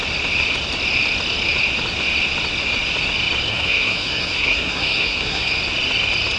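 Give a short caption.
Steady, faint night chorus of crickets and other insects, a continuous high-pitched trilling.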